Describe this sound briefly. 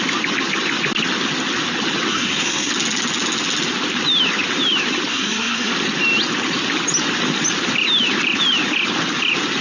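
Forest ambience: songbirds calling over a steady soft rush of a trickling stream.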